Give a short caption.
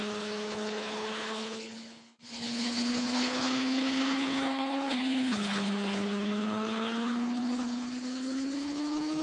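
BMW S1000RR inline-four sport bike engine running hard through bends. Its pitch climbs and falls with the throttle and drops sharply at several gear changes.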